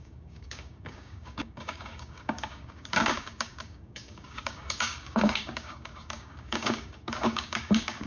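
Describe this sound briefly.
Cardboard packaging and plastic outlets being handled as they are unboxed: irregular clicks, taps and scrapes, with a few sharper knocks.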